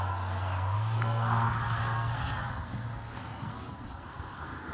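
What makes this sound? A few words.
birds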